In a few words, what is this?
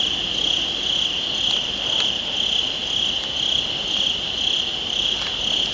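insects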